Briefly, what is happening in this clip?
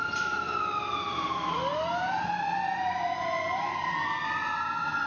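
Fire apparatus sirens wailing.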